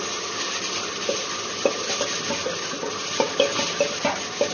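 Spice powders going into hot mustard oil in a pot, sizzling steadily, while a steel spoon scrapes them off a steel plate and taps against it and the pot rim with short metallic clinks, more often in the second half.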